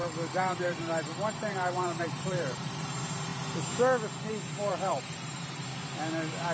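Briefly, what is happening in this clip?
A man speaking into microphones over the steady running of a parked helicopter's turbine engines: a constant low hum with a thin, high whine.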